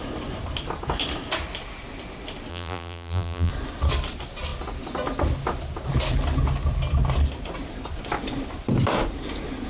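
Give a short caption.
Handling noises at a bicycle wheel on a workbench stand: scattered clicks and taps as hands work at the wheel.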